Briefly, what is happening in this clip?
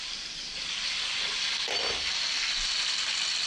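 Food sizzling steadily in hot oil in a frying pan, with a few sharp knocks.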